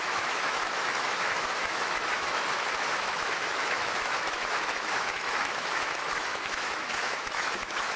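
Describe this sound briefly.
Concert hall audience applauding steadily after a sung piece.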